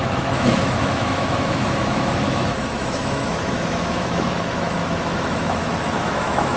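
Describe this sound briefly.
Freightliner Condor automated side-loader garbage truck running steadily with its diesel engine.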